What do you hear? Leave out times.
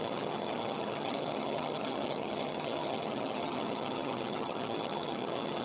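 Drag-racing dragster's engine idling loudly and steadily, with a thin high whine held over the roar and no revving.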